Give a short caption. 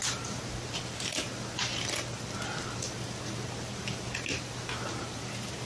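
Carving knife whittling a small wooden figure: faint, irregular clicks and short scrapes as the blade takes off small shavings, about a dozen cuts with uneven gaps.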